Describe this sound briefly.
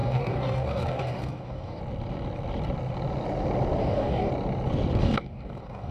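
Wind rushing over the microphone of a camera on a moving road bike, with road and tyre noise and a steady low hum.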